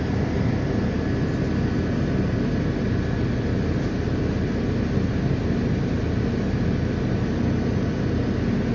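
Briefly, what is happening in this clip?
Steady road and engine noise of a moving vehicle, heard from inside it as it drives along.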